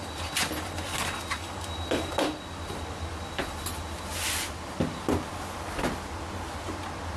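Hard plastic clicks and knocks from an HP ProBook 650 G1 laptop as its battery is unlatched and taken out and the laptop is turned over and set down on a desk. The loudest knock comes about two seconds in, with a short scrape about four seconds in.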